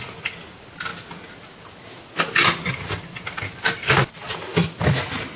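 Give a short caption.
Hands handling and twisting insulated hookup wires and a circuit board on a bench: irregular small clicks, taps and rustles.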